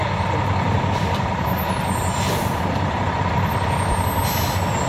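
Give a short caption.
Concrete mixer truck running steadily at a pour.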